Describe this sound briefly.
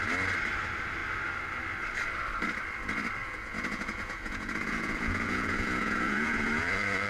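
Yamaha YZ250 two-stroke dirt bike engine, heard on board while riding, revving up and easing off several times.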